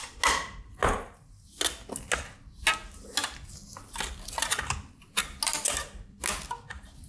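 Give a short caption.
Irregular clicks, taps and knocks of an IMSAI kit's front panel being handled: toggle switches and the acrylic plate that holds them being pressed and nudged into line under elastic bands.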